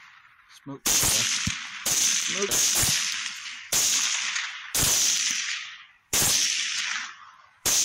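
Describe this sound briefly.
Rapid gunfire.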